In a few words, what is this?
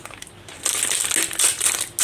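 plastic wrapper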